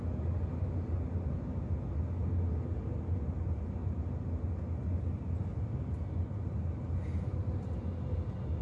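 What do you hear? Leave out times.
Steady in-cabin drone of a Tata Bolt hatchback under way: engine and tyre/road noise, a low hum with no sudden events.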